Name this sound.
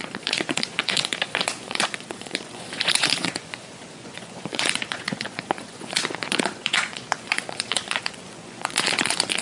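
plastic bag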